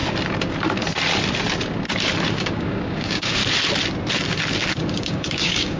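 Paper food wrappers and a paper takeout bag rustling and crinkling in irregular bursts as a fast-food meal is unwrapped and spread out, over a steady low hum.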